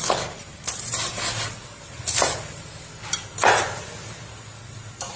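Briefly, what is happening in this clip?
Kitchen knife slicing red chilies on a plastic cutting board.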